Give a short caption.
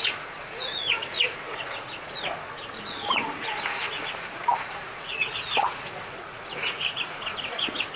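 Chicks peeping in short, high, falling notes.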